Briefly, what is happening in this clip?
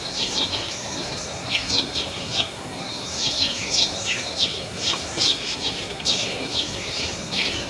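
Eurasian tree sparrows chirping.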